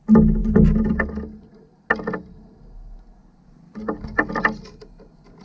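Eurasian jay pecking at seeds on a wooden feeder floor right by the microphone: four bursts of quick knocks.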